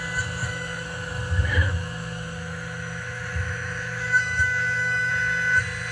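Haas CNC mill spindle running with an end mill taking a light finishing pass, about half a thousandth of an inch, around the slot edges of a metal fixture under flood coolant spray. The cut gives a steady whine over a low rumble, with a louder tone from about four to five and a half seconds in.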